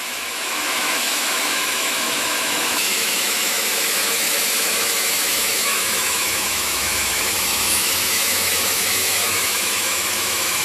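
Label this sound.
hair dryer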